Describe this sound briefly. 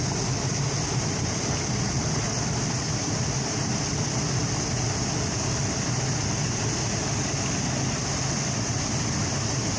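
Water pouring over a small dam spillway and churning into the pool below: a steady, even rush of falling water.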